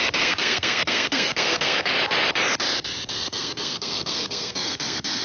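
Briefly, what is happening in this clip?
P-SB7 spirit box sweeping through radio frequencies, played through a small portable speaker.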